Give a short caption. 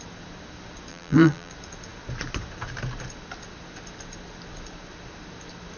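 Typing on a computer keyboard, entering a shape's dimensions.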